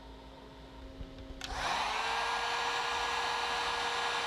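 A heat gun switches on about one and a half seconds in. Its fan spins up with a quick rising whine, then it blows steadily and loudly to shrink heat-shrink tubing over a diode lead. Before that there is a quieter steady hum.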